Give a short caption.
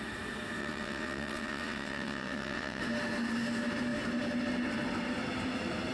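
An electric locomotive hauling double-deck coaches passes.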